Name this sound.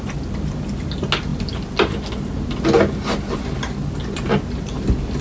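cat eating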